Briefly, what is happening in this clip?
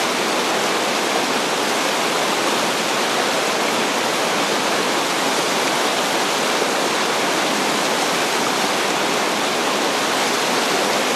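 River water rushing, a steady, loud, even roar of noise with no breaks, picked up by a camera submerged in the current among the rocks.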